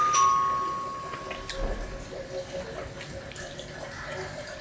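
Stainless steel plate clinking twice in quick succession and ringing for about a second and a half as the bread is torn against it, then soft wet eating sounds.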